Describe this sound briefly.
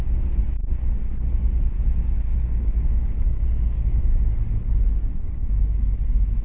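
Loud, steady low rumble heard from inside a moving car: road and engine noise mixed with wind buffeting the phone's microphone.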